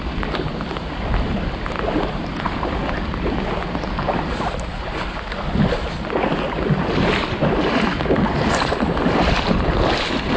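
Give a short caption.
Steady patter of rain falling on a shallow river, with wind rumbling on the microphone.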